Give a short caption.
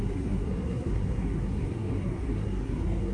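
Airbus A320 passenger cabin in flight.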